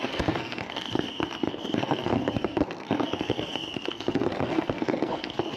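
Many fireworks and firecrackers going off at once: a dense, unbroken run of crackles and bangs, with a high whistling tone that comes and goes over it.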